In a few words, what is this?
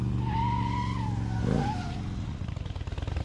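motorcycle engine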